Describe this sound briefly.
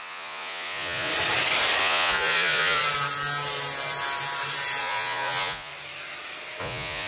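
Angle grinder grinding into sheet steel, its motor pitch wavering as it is leaned into the metal.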